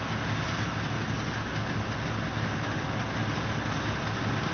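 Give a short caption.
New Holland combine harvester running while harvesting barley: a steady drone of engine and threshing machinery that slowly grows louder.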